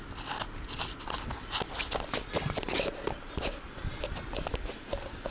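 Peeled boiled eggs frying in hot oil in a kadai: the oil crackling and spitting around them, with sharp clicks and scrapes of a perforated metal spoon turning the eggs, the loudest about 1.5 and 2.5 seconds in.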